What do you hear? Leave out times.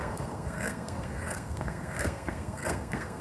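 Large dressmaker's shears cutting through fabric.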